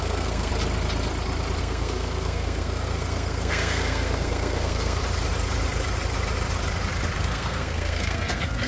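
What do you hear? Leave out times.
Heavy diesel engine running steadily, with a few short knocks during it.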